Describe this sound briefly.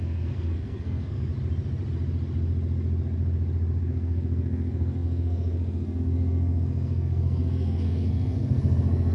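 A passenger train passes close by. First comes the steady low drone of the diesel locomotive's engine as it approaches, growing louder.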